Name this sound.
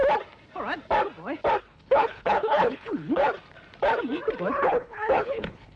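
dog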